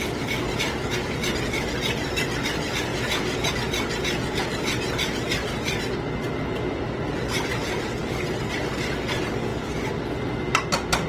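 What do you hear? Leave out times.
A utensil stirring sauce in a pan.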